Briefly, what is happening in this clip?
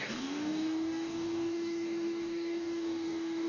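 Parkside PRM 1300 A1 1300 W electric lawnmower's motor switched on, its whine rising quickly to a steady pitch.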